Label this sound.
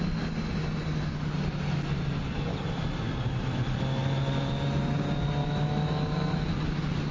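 motorcycle engine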